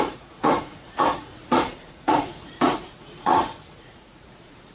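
A hand slapping a spinning inflated ball to keep it turning: seven sharp slaps about every half second, each trailing off briefly, stopping about three and a half seconds in.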